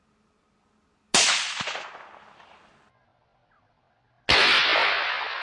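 Two .223 Remington rifle shots about three seconds apart, each a sharp crack that fades away in a rolling echo, with a short knock about half a second after the first. The second shot's echo lasts longer.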